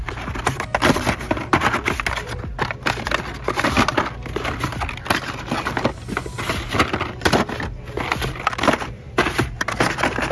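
Hot Wheels blister-pack cards being flipped through and knocked together in a cardboard display bin: a rapid, irregular clatter of plastic bubbles and card stock.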